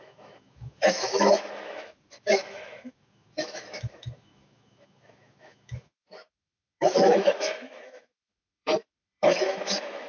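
Stick blender run in short bursts of about a second or less, six times, churning a thick spice paste. A few sharp knocks come in between.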